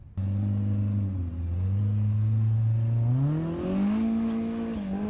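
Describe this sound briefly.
Formula Offroad unlimited-class buggy's engine under hard throttle on a steep dirt hill climb.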